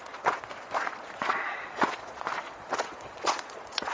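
Footsteps crunching on a gravelly dirt path, a steady walking pace of about two steps a second.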